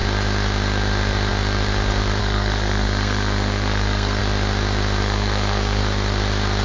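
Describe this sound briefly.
Steady electrical hum with an even hiss over it, unchanging throughout: background noise of the narration microphone and recording setup.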